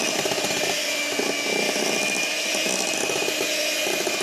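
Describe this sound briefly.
Proctor Silex electric hand mixer running steadily with a constant motor whine, its beaters churning cake batter in a glass mixing bowl.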